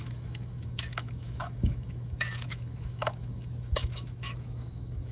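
Long metal tongs clinking and scraping against a cast-iron Dutch oven as sausage and potato chunks are stirred, in about ten irregular clinks.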